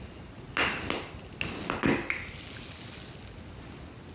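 Plastic lid of a small floam tub being pried off with about five sharp clicks and snaps over a second and a half, the first the loudest. Then a soft high rustle as the foam beads start to spill out.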